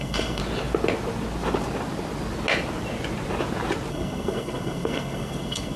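Scattered light clicks and taps of a green plastic pry tool working at the seams of a small plastic TV-box case, with one sharper click about two and a half seconds in.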